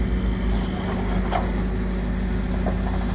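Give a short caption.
Six-wheel tipper lorry's diesel engine running steadily, with several sharp knocks and clanks scattered through.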